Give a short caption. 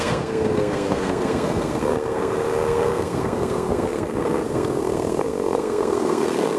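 Motorcycle engine rising and falling in pitch as the throttle opens and closes through the gears while riding, under wind noise on a helmet-mounted camera.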